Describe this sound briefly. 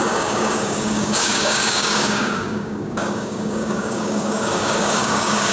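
Steel shot blast cabinet in use: the air-fed blast nozzle hisses steadily as fine stainless steel shot sprays against engine valves set in a valve rack, with a steady hum underneath.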